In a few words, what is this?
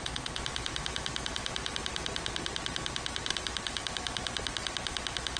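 pulse track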